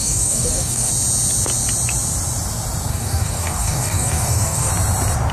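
Insects buzzing steadily in a high, even drone that cuts off suddenly about two-thirds of the way through, over a steady low rumble, with a few faint clicks.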